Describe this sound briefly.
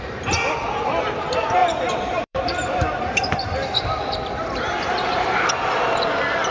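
A basketball dribbling on the court amid the steady murmur of an arena crowd during live play.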